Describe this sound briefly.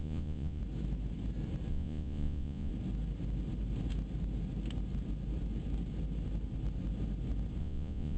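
Steady in-flight cabin noise of a Boeing 737-200 Advanced: its Pratt & Whitney JT8D turbofans and the airflow past the fuselage, heavy in the low end.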